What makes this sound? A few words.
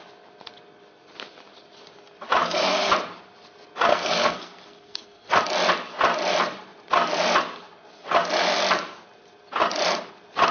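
sewing machine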